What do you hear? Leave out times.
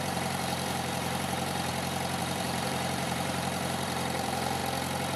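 1969 Allis-Chalmers industrial loader-backhoe tractor's engine idling steadily.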